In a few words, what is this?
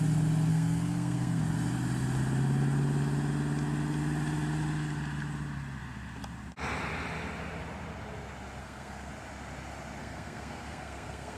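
passing car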